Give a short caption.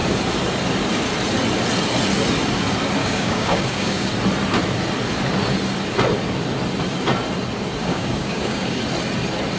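Bagnall 0-6-0 saddle-tank steam locomotive hauling a train of coaches slowly past at close range.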